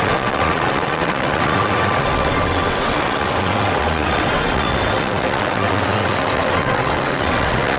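Heavy truck's diesel engine running steadily, with an abrupt change in the sound about two seconds in.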